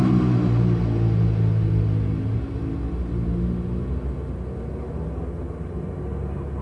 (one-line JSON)
{"title": "West Kingsdown, UK - World Super Bikes 2000 ... superbikes ...", "date": "2000-10-15 12:00:00", "description": "World Super Bikes race one ... Dingle Dell ... Brands Hatch ... one point stereo to mini-disk ... most of race ...", "latitude": "51.35", "longitude": "0.26", "altitude": "152", "timezone": "Europe/London"}